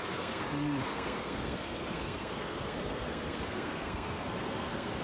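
Shallow rocky stream rushing over stones, a steady rush of water. A short voice sound breaks in about half a second in.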